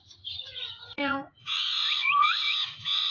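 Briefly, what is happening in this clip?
Ring-necked parakeet chirping softly.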